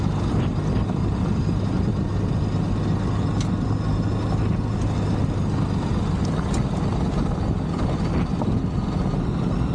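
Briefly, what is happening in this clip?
Ducati DesertX's 937 cc V-twin engine running steadily at low road speed on a gravel track, mixed with even noise from the tyres and wind.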